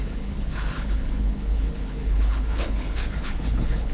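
Felt-tip marker scratching faintly on paper in short strokes, writing a number and double-underlining it: a brief burst about a second in, then a quicker run of strokes.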